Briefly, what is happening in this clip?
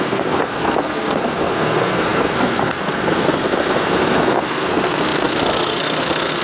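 Escort siren in fast yelp mode.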